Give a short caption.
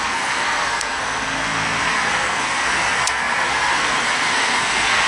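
A small stream running: a steady rushing hiss that swells and eases slowly, with three brief sharp clicks scattered through it.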